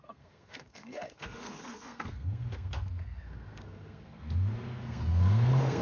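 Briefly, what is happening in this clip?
Car engine accelerating hard through several gear changes, its pitch climbing and dropping back with each shift and growing louder.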